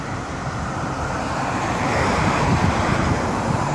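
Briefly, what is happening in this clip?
Road traffic on the road beside the railway.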